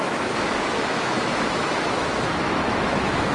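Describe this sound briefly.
Small river rapids.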